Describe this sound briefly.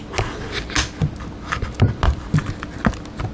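Knife cutting and prying into a frozen chocolate and peanut butter cup in an aluminium foil pie pan.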